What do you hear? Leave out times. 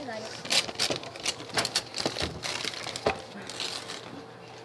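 Gift wrapping paper and tissue paper crinkling and tearing as hands pull a present open, in a run of irregular sharp crackles.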